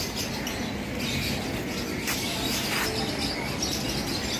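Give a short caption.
Small birds chirping now and then over steady outdoor background noise, with a few sharp clicks.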